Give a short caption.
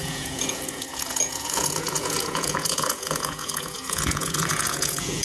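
Water poured from a glass electric kettle into a ceramic mug over a teabag: a steady splashing trickle. A sharp knock comes just as it starts, and a few small clinks follow later.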